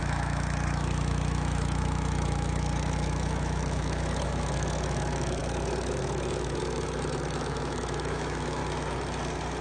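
Classen SC-18 sod cutter's small engine running steadily under load as its blade cuts a strip of turf. The sound fades out near the end.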